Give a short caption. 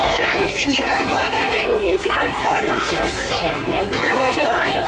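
Indistinct, overlapping chatter of young children and adults talking at once, with no clear words.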